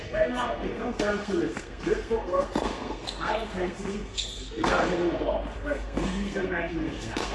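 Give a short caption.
Tennis balls struck by rackets and bouncing on an indoor hard court, irregular knocks throughout, echoing in a large hall, with a few short high squeaks.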